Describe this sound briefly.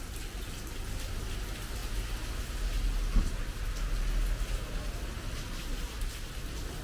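Steady rain falling, with scattered drop ticks over a constant low rumble.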